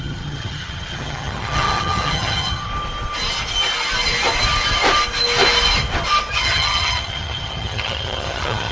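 Steam locomotive No. 89 and its train rolling slowly past, its wheels giving off a high, thin squeal that comes and goes, with a few sharp clanks about halfway through. Low wind rumble on the microphone runs underneath.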